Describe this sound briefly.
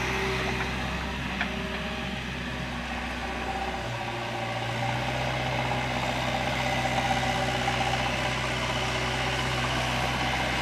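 JCB 3DX backhoe loader's diesel engine running steadily while it works its hydraulics, digging and moving sand.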